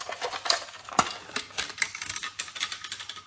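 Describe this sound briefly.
Sequins and glitter rattling in small plastic containers as they are shaken and tipped out, and the pieces landing on slime in a glass tray. The rattling comes in short irregular bursts, one shake after another.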